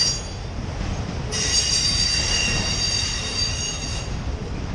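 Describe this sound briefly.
Empty autorack freight cars rolling slowly past with a steady low rumble of steel wheels on the rails.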